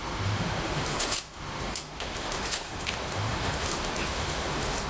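Hand pruners snipping through tomato plant stems: a few separate sharp clicks, about a second or so apart, over a faint hiss.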